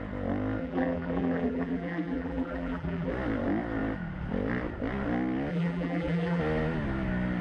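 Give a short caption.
Motocross bike engine heard from on board during a race lap, revving up repeatedly and dropping back between shifts and corners, with occasional knocks from the track.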